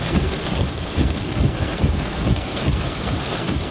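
Heavy thunderstorm rain beating on a vehicle's windshield and roof, heard from inside the cab as a steady dense hiss with an irregular low rumble underneath.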